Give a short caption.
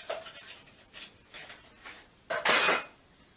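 Small kitchen knife cutting and scraping by hand: a string of short, light scrapes and clicks.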